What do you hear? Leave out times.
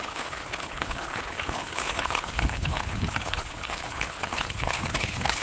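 Wind buffeting a moving camera's microphone, a steady low rumble under a dense, even crackle of handling noise.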